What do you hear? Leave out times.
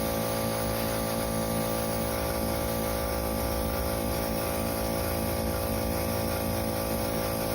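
Fengda FE-136K airbrush hissing steadily as it sprays paint, over the steady hum of its air compressor.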